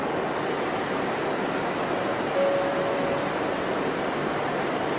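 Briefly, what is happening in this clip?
Steady rushing running noise inside a Kyoto Municipal Subway 20 series car as the train moves along.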